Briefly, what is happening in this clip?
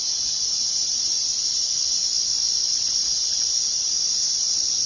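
Dense, steady chorus of insects at dusk, a continuous high shrill buzz.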